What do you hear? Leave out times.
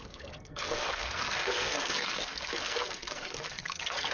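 Trickling, splashing water.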